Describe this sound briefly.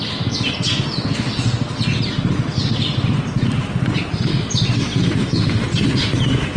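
Birds chirping throughout.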